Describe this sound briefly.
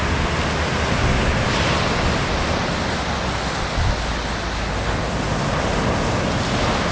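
Ocean surf breaking and washing up the beach, a steady hiss of noise, with wind gusting against the microphone as an uneven low rumble.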